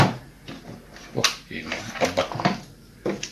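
A few separate clicks and knocks from a TV circuit board being handled on a workbench, the sharpest about one and a half seconds in.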